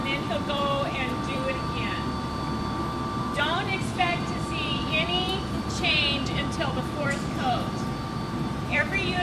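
Indistinct talking in bursts over a steady low machine hum, with a faint steady whine running through it.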